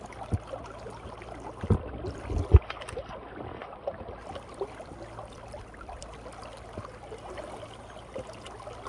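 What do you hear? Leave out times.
Shallow creek water running, with scattered splashes and knocks from wading.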